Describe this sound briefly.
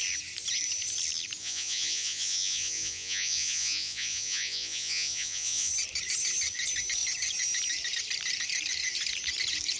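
Swiftlets calling: a dense, unbroken twittering of rapid chirps with a high thin trill above it. These are the mixed calls of adult birds and chicks.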